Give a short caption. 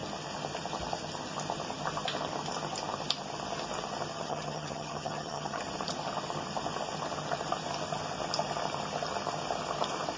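Yeast-dough doughnuts frying in hot oil in a pan: a steady sizzle full of fine crackles and pops.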